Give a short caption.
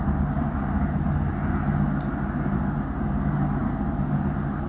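Recovery truck's engine running at a steady idle.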